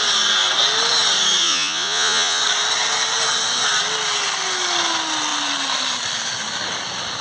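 Angle grinder fitted with a polishing wheel buffing a stainless steel pipe weld: a steady motor whine over abrasive hiss, dipping briefly under pressure about one and a half seconds in. Over the last few seconds the whine falls in pitch as the tool winds down.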